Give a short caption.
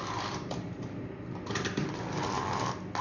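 Small plastic toy mechanism clicking and whirring as a plastic owl figure is handled.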